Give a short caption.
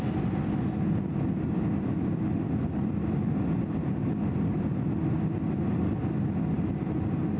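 Steady cabin roar of a Boeing 747-400's jet engines at climb power after takeoff, heard inside the cabin at a window seat, with a faint steady whine over the low rumble.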